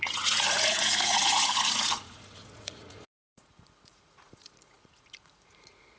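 Water from a sink tap running into a drinking glass for about two seconds, its pitch rising as the glass fills, over a steady low hum. After a break it is much quieter, with only faint scattered ticks.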